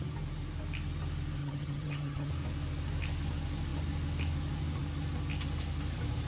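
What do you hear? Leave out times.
Ram 1500 pickup's engine idling as the truck is driven slowly out of a garage, a steady low rumble.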